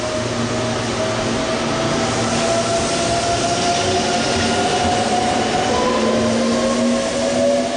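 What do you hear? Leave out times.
Meitetsu express electric train passing through a station at speed: its motors whine, rising slowly in pitch.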